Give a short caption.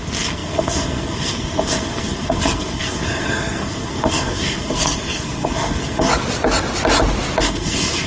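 Pencil drawing on paper on a wooden table, faint: a few longer scratching strokes early on.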